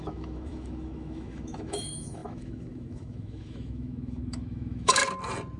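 Steady low hum with scattered light metallic clicks and clinks. About four and a half seconds in, a sudden loud burst with a whine: the starter motor of the rebuilt Isuzu four-cylinder diesel, wired straight to a battery, is energised and briefly turns the engine over.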